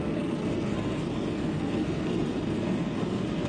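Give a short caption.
Boeing 737-800's CFM56 jet engines running, heard inside the passenger cabin as a steady noise while the airliner rolls along the ground.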